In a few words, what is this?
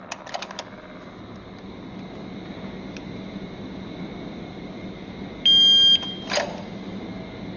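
pistol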